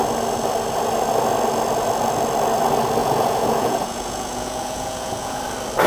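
Small bench mill-drill spindle running, with a center drill spotting the wrist-pin hole in a cast-iron piston blank. The cutting noise drops away about three and a half seconds in, leaving the motor's steady hum, and a short sharp click comes near the end.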